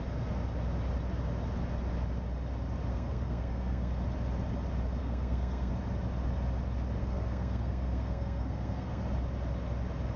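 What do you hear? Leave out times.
Semi truck heard from inside the cab while cruising at highway speed: a steady low engine drone with road and tyre noise and no change throughout.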